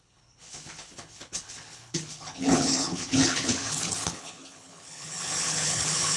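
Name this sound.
toilet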